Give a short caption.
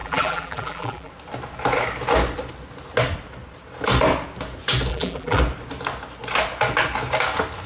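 Cardboard smartwatch box and its packaging handled and opened by hand on a desk: scattered clicks, taps and crinkling of cardboard and plastic.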